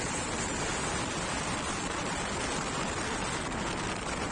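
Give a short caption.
Steady running noise and wind rush of an Indian Railways express passenger train moving at speed, heard from inside a coach. It is an even, loud roar with no distinct clacks or tones.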